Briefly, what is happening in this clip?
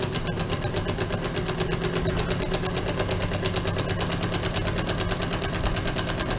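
Tealight-heated model Stirling engine running.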